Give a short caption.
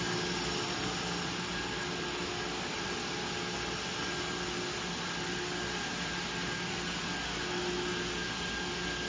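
Large polyethylene pipe extrusion line running: a steady hum of motors and pumps under a constant hiss, with a few steady tones through it.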